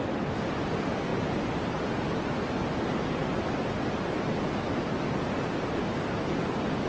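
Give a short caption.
Steady sleep-aid noise: a constant, even hiss weighted toward the low and middle range, unchanging throughout.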